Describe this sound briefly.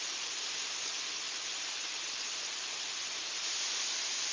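Waterfall pouring over rock into a plunge pool: a steady, loud rush of falling water that never lets up.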